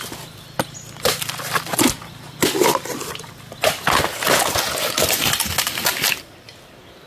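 Hand tool chopping at bamboo shoots: a series of sharp chops, some close together, that stops abruptly about six seconds in.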